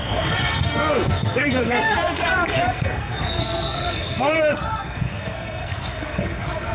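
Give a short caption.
Basketball game in a large gym: sneakers squeaking on the hardwood court and the ball bouncing, over a steady background of spectators and players talking and calling out.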